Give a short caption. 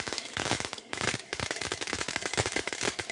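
Tin-can-shaped ground fountain firework (flowerpot) burning.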